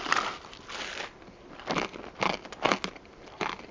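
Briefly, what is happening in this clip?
Corn Nuts, hard toasted corn kernels, being crunched and chewed.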